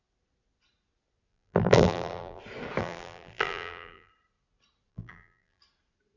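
Clatter of drawing instruments being put down and positioned on a drawing board: a compass set aside and a plastic set square laid against the straight edge. A run of knocks with a brief ring about one and a half seconds in, then one lighter knock near the end.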